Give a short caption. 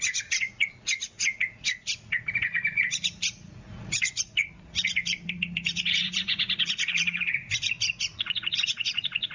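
Yellow-vented bulbul calls: a very noisy, continuous stream of rapid chattering and bubbling phrases with no pauses.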